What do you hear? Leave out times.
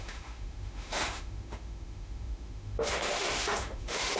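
Rustling and crinkling of packaging as items are handled and unwrapped, in irregular bursts with small clicks and knocks between.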